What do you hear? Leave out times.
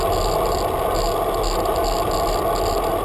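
Bicycle rolling over stone paving and cobbles.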